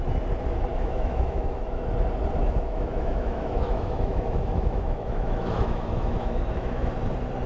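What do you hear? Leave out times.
Yamaha Tracer 9 GT's 890 cc three-cylinder engine running steadily while the bike rides along, mixed with wind rush on the helmet-mounted camera.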